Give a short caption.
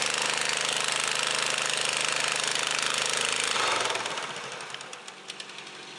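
Cub Cadet garden tractor's engine running hard under load, pulling a weight-transfer sled.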